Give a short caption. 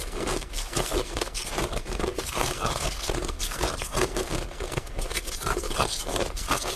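Finely crushed ice being chewed close to a lapel microphone, a dense unbroken run of crunches, with metal spoons scraping and scooping through the crushed ice in the bowls.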